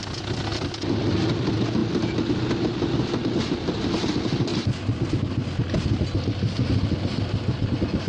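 Mahindra Yuvo tractor's diesel engine running under way, with a fast, even chugging beat that grows stronger about halfway through.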